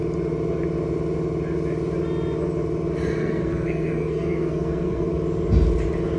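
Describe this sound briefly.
Keikyu 1500 series commuter car standing with its doors just closed.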